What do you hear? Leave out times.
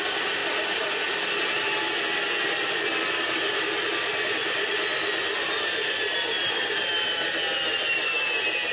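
Electrolux EWF984 front-loader's brushed motor spinning at high speed with a steady whir, its carbon-brush noise judged acceptable.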